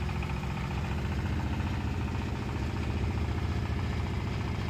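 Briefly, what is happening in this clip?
13 hp diesel engine running steadily at a constant speed with a fast regular knock, driving a palm-fruit stripping (brondol) machine.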